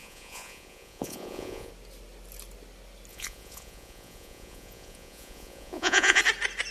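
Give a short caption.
Mouth sounds of eating kutsinta and puto, soft Filipino steamed rice cakes: wet chewing and lip smacks, with scattered small clicks.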